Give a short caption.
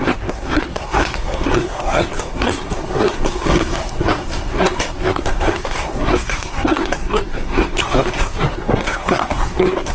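A slab of refrozen shaved ice being bitten and chewed: a dense, rapid run of crisp cracks and crunches.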